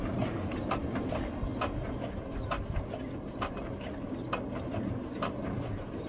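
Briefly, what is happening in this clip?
Vintage threshing machine running.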